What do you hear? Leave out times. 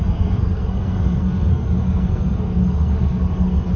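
City bus interior while driving.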